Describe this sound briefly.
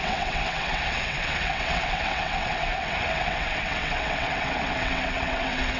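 Honda CBR600RR inline-four sport bike engine accelerating up through the gears, its pitch climbing and dropping back at each shift.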